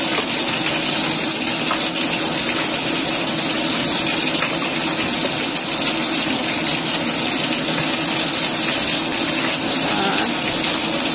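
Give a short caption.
Pot of chicken and lion's mane mushroom soup at a rolling boil, bubbling steadily, with a few light clinks against the pot as it is stirred.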